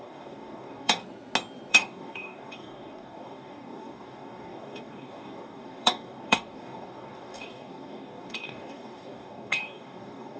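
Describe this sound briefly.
Hammer striking steel on an anvil in short runs of two to four blows, with lighter taps between and a brief metallic ring after some strikes, over a steady background rush.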